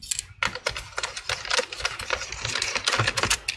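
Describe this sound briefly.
A Phillips screwdriver backs the screws out of a laptop's bottom cover: runs of rapid light clicking and scraping, broken by a few short pauses between screws.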